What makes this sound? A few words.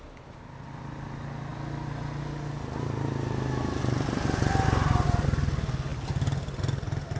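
vehicle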